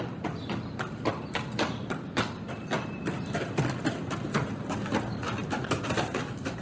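A horse's hooves clip-clopping in an uneven run of knocks, growing fainter toward the end as the rider moves away.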